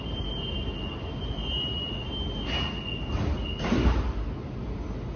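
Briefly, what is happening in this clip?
Guangzhou Metro Line 22 train running at speed.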